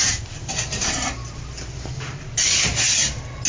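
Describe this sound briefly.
Wet stone-chip concrete being scraped and pressed into a cut-out in a brick wall with a mason's trowel.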